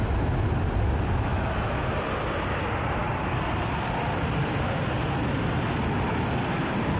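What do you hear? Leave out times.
F-35A fighter's afterburning turbofan on a full-power takeoff.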